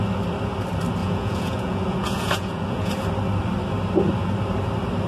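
Steady low background hum, with a short rustle of aluminium foil about two seconds in and a fainter one a little later, as sauced pork ribs are turned with tongs and brushed.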